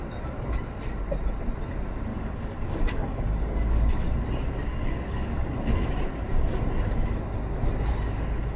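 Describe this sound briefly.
Inside a Mercedes-Benz Citaro C2 city bus under way.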